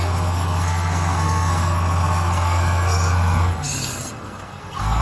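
Crawler bulldozer's diesel engine running under load as it pushes dirt off a bank with its blade. About three and a half seconds in the engine note drops away sharply, then it revs back up near the end.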